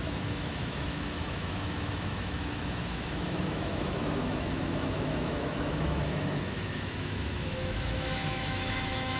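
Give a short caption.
Holz-Her Cosmec Conquest 510 CNC router running with its two Becker vacuum pumps.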